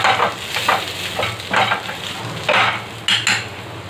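Metal potato masher pressing boiled potatoes and cooked greens in a stainless steel pan: a series of scraping knocks against the pan, roughly one or two a second. Two sharper metallic clinks come a little past three seconds in.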